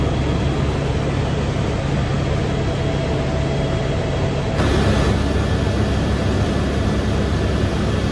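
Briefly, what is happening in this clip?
Steady drone of a helicopter's engine and rotor in flight, with a low, even hum under a wide noise.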